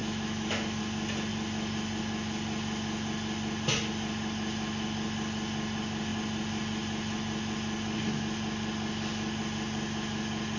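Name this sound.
machine motor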